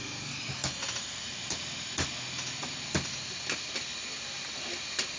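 Irregular sharp clicks and taps, about eight in all, over a steady low hum: a laptop's plastic screen bezel being pressed and tapped into place with a metal tool.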